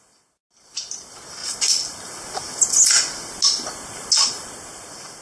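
A man's mouth making a string of sharp lip-smacking and tongue clicks while savouring food, starting after a second or so of silence, the loudest near the middle and again near the end.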